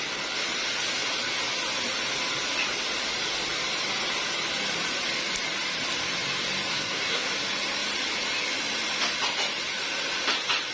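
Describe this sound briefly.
Steady whooshing background noise, like a running fan.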